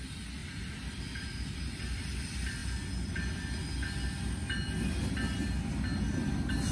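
Norfolk Southern freight train approaching, its low rumble growing steadily louder, with short high squeals from the wheels coming and going.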